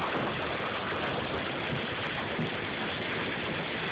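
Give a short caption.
Heavy storm rain pouring down and pelting the ground, a loud, dense, steady hiss.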